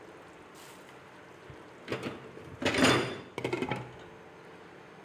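Glass pot lid with a steel knob being set onto a metal cooking pot: a couple of knocks about two seconds in, the loudest clank about a second later, then a quick rattle as the lid settles.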